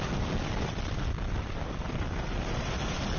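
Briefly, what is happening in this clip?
Wooden roller coaster train running at speed over its wooden track, heard from the back row: a loud, steady rumble and rushing noise that doesn't let up.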